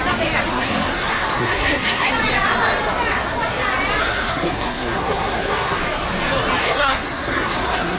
豐原第一零售市場, Fengyuan Dist., Taichung City - Very large indoor market
Very large indoor market, Market cries